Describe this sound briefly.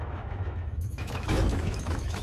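Low, steady mechanical rumble of a large tracked robotic machine.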